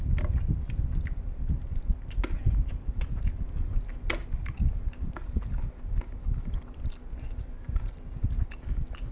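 Close-miked eating sounds: chewing and mouth smacking on masala rice and chicken, with the wet squish of fingers mixing rice and gravy and sharp clicks and crackles now and then.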